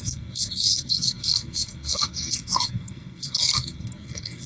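Scissors snipping through construction paper: a string of short, faint, crisp cuts, with paper crinkling as the pieces are handled.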